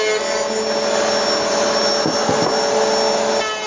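Biscuit joiner running with a dust extractor drawing through it, a steady motor whine. Twice, about half a second in and again near the end, the cutter bites into the board as the joiner is plunged to cut a biscuit slot, with a couple of light knocks in between.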